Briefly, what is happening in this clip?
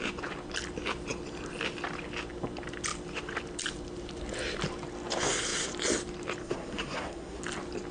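Close-miked biting and chewing of a loaded burger, with wet smacking and crisp crunches from lettuce, onions and pickles, over a faint steady hum.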